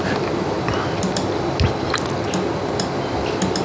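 A handful of faint, scattered clicks from a computer mouse as software options are selected, over quiet room tone.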